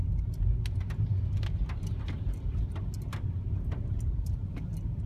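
Car cabin noise while driving on a wet road: a steady low rumble of the engine and tyres, with scattered sharp ticks.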